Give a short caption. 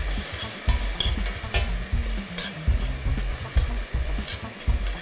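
Metal spoon stirring crushed tomatoes, onion and garlic frying in oil in a stainless steel pan.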